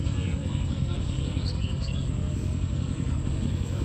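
Birds chirping outdoors: short, rising calls every second or so, with a quick run of notes about a second in, over a steady low rumble.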